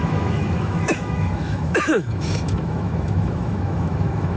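Car cabin noise while driving: a steady engine and road drone. About two seconds in comes a short sound that drops sharply in pitch.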